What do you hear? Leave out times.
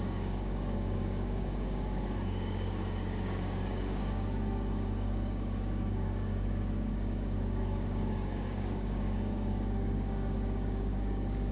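Kioti compact tractor's diesel engine running steadily under load while pulling a plow through sod.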